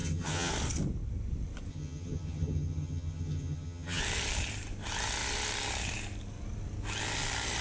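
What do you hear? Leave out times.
Electric fillet knife running with a steady motor hum, its reciprocating blades cutting along an alligator gar's scaly hide.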